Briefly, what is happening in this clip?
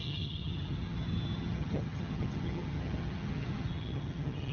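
Busy road traffic heard from a moving vehicle: a steady low engine rumble, with vehicle horns tooting several times.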